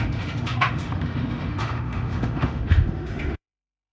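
Front-loading laundry machine running: a steady low hum with a few scattered knocks. The sound cuts out abruptly about three and a half seconds in.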